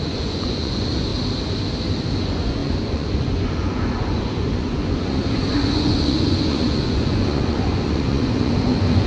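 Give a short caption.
Berlin S-Bahn class 480 electric multiple unit approaching and pulling in alongside the platform. Its running noise grows steadily louder as it nears.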